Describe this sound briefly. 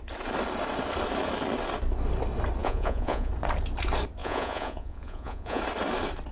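A person eating ramen noodles up close: several long, loud slurps of noodles.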